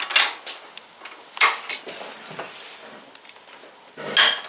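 Wrench and socket clinking on the camshaft gear bolts of an Audi V6 as they are loosened: a few sharp metal clicks and clacks, the loudest about four seconds in.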